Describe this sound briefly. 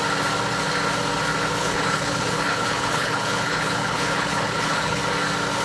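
Roots blower driven by a motor salvaged from a pool pump, running steadily.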